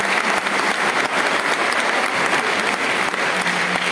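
Audience applauding: many hands clapping together, a dense, steady clatter.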